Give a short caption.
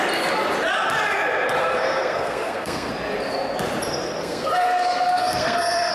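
A basketball being dribbled on a sports hall's wooden floor, with short high squeaks and players' voices calling out in the echoing hall.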